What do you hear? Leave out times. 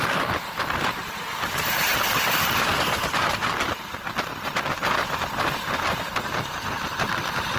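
Road and engine noise of a moving bus, overlaid with wind buffeting the microphone, which is held out of the bus's window.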